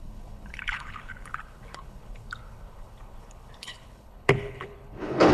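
Foley of small liquid sounds: scattered drips and light clicks. A sharp knock comes about four seconds in, and a loud rush of dense noise starts near the end.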